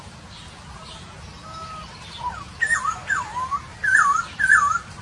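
Laughingthrush (poksay) singing: a faint whistle about one and a half seconds in, then a run of loud, looping whistled phrases that dip and rise, ending about half a second before the close.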